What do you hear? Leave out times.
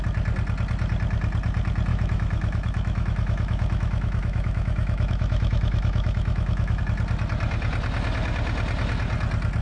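SAME tractor's diesel engine running at a steady speed as the tractor drives along.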